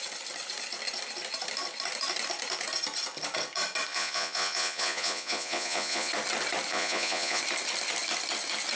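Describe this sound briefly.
Wire balloon whisk beating a liquid egg, almond and cream batter in a glass dish.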